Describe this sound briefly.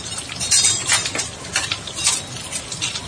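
Mustard seeds, urad and chana dal and dry red chillies sizzling and crackling in hot oil in a non-stick kadai.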